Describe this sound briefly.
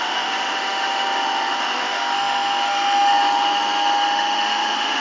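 Homemade permanent-magnet rotor motor with switched drive coils, running on its front drive plate alone: a whirring tone that climbs slowly in pitch and grows louder as the rotor gathers speed, over a steady high whine. Driving the one plate sounds totally different from driving both plates.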